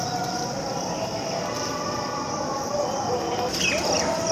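Early-morning outdoor ambience: a steady high insect drone with birds chirping, including a few short falling bird calls about three and a half seconds in. Faint distant held tones sound underneath, one growing louder near the end.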